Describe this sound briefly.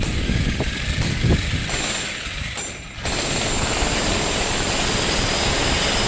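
Ryu RDH 50 electric demolition hammer chiselling into a reinforced concrete floor.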